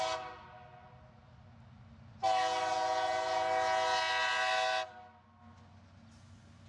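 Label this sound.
freight train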